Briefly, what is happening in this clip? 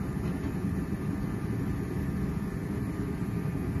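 Steady low machine hum, like a running fan, with a few faint light clicks.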